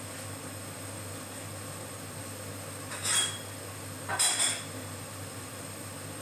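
Crockery clattering twice, about a second apart, as dishes are handled, the first clink ringing briefly. A steady low hum runs underneath.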